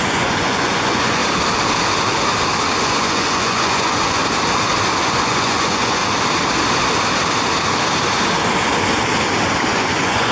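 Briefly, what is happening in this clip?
Woodland brook rushing over rock ledges and small cascades into pools.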